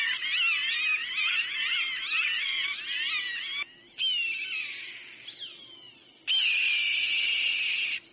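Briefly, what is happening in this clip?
Recorded hawk calls played back to scare birds: a series of high calls with sweeping pitch, in short clips that cut in and out abruptly.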